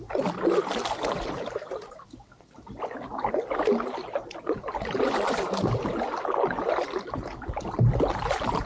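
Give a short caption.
Double-bladed kayak paddle strokes in calm water.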